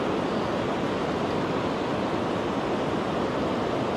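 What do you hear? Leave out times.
Shallow river water rushing steadily over a stony bed.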